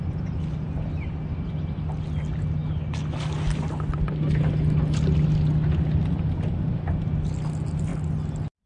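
Small boat's motor running with a steady low hum. There is a brief hissing surge about three seconds in, and the sound cuts off suddenly near the end.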